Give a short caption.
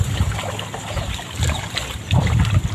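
Water splashing as a hooked fish thrashes at the surface while it is played in on a long fishing pole.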